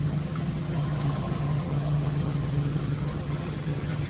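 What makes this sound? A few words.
road traffic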